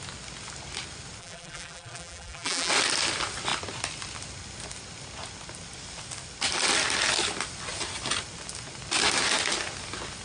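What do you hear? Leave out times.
Takoyaki batter sizzling faintly on the hot plate of a Nichinen takoyaki maker. Several bursts of crinkly rustling come as tempura bits are scattered over the batter.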